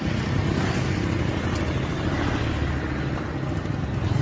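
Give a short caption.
Street traffic: motor vehicles and motorcycles running by in a steady mix of engine noise.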